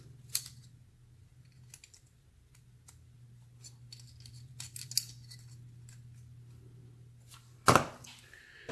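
Small metal clicks and clinks of pliers working the retaining clip on a brass Euro cylinder lock, spaced out, with a sharper clack about seven and a half seconds in and a brief scrape just after. A faint steady hum runs underneath.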